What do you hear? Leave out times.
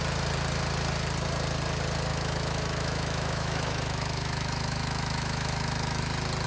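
Scotts by Murray 1542 lawn tractor's engine running steadily as the tractor is driven.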